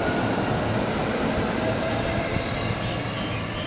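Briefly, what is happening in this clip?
JR East E531-series electric train pulling out and accelerating: the inverter-driven traction motors whine in rising tones over the rumble of wheels on rail.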